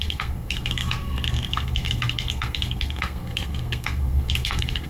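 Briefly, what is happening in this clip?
Wilba.tech Thermal 60% mechanical keyboard typed on steadily, a dense run of keystrokes. It has lubed and filmed Gateron Ink Black linear switches in a polished anodised aluminium plate, with EPBT keycaps.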